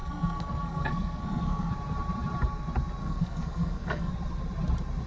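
Steady low hum of a computer or recording setup, with a few faint faint steady tones above it. A few soft computer-mouse clicks are heard, about a second in, near the middle and again a little past it.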